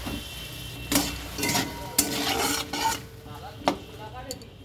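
A spatula stirring and scraping potatoes, green chillies and tomato sizzling in oil in a metal kadai, working freshly added chilli and turmeric powder through them. A steady sizzle runs underneath; from about a second in comes a quick run of scraping strokes against the pan, easing off after about three seconds into a few lighter scrapes and clicks.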